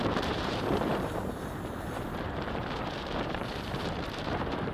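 Steady wind buffeting the microphone on an open boat at sea: an even rushing noise with no clear tones.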